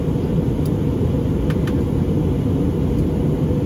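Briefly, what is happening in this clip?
Steady cabin noise of an Airbus A320neo in flight, heard from a window seat: an even, low rumble of engines and airflow.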